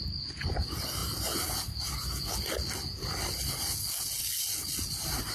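Outdoor forest ambience: a steady high-pitched insect drone over a low rumble, with scattered soft rustles and scrapes.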